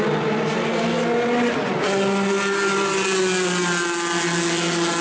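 Historic formula racing car engine running at high revs as the car goes along the track. About two seconds in, a stronger engine note takes over and its pitch slowly falls.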